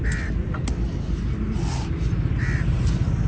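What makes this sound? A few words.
crow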